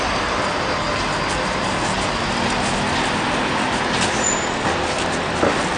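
Steady street traffic noise, with a single short knock about five and a half seconds in.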